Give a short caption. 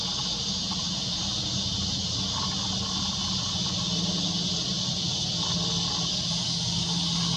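Steady high-pitched insect chorus.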